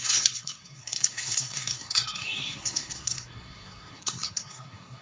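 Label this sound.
snack pieces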